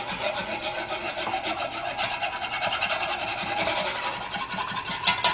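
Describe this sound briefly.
A spoon stirring flour and water into a paste in a glass measuring cup, a fast, continuous scraping.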